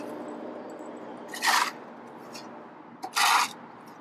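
A steel shovel blade scraping into loose dirt twice, about a second and a half apart, as a pile of soil is shovelled aside.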